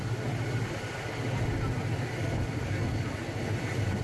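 Passenger train running, heard from inside the carriage: a steady low rumble.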